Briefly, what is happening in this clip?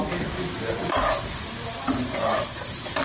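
Chopped vegetables and bacon sizzling in a nonstick frying pan as they are stirred with a utensil.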